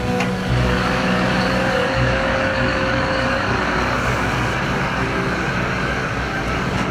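Heavy-haul truck with a multi-axle low-loader trailer passing close by: a steady diesel engine rumble and the noise of its many tyres rolling on the asphalt.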